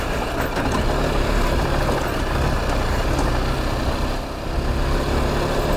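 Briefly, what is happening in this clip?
Motorcycle under way, its engine running steadily beneath heavy wind and riding noise on the rider's microphone.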